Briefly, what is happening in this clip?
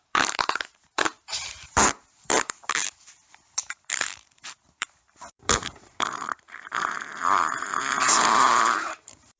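Human farts recorded on a phone, played one after another: many short, separate sputtering bursts.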